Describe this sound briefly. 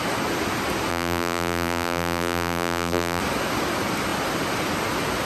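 Steady rain falling, an even hiss.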